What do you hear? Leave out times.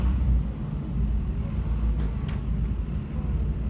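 Steady low engine rumble.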